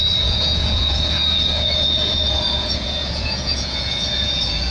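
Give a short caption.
Bolero Maxi Truck driving, heard from inside the cab.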